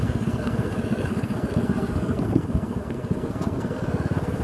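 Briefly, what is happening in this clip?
Motorcycle engine running steadily while riding, with a fast, even firing pulse.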